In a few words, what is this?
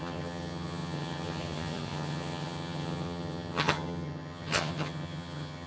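excavator engine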